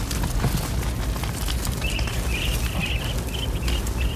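Hands scraping and breaking clumps of dry earth from a dirt bank, with scattered dull knocks of falling soil. From about two seconds in, a high chirping repeats a few times a second.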